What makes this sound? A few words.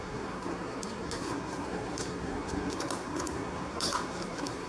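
plastic lid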